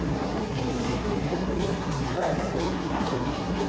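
Steady low mechanical hum with a pulsing rumble underneath and a steady tone, and a brief clatter about two and a half seconds in.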